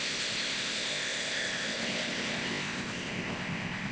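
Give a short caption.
Twin Pratt & Whitney Canada PW545B turbofan engines of a Cessna Citation XLS business jet running at taxi power close by: a steady jet hiss with high whining tones.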